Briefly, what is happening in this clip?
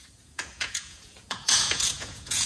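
Ratchet wrench clicking and hand tools knocking on metal engine parts. There are scattered clicks and short quick runs.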